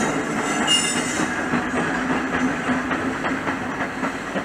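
A train running on the rails out of sight, its wheels clicking over rail joints, with a brief high wheel squeal about a second in; the sound fades gradually as it moves away.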